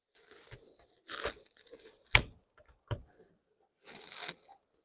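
Bolt-action .308 rifle being handled after a misfire: soft scraping and rustling with a sharp metallic click about two seconds in and a lighter one a second later, the sounds of the rifle's action being worked to try the misfired cartridge again.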